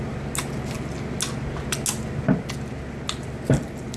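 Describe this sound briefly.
Close-miked chewing and wet mouth smacks of a person eating.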